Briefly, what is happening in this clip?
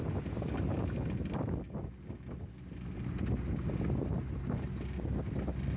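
Land Rover Defender driving through water on a flooded dirt track, heard from inside the cab: the engine runs steadily under a constant wash of water and mud splashing against the body, with frequent short knocks and rattles.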